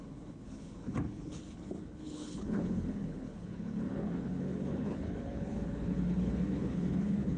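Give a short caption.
Car driving along, heard from inside the cabin.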